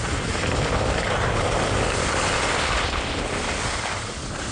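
Skis sliding and scraping over packed snow, with wind rumbling on the microphone; the scraping swells for about two seconds early in the first half, then eases.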